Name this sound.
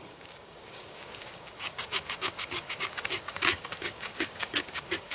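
knife scraping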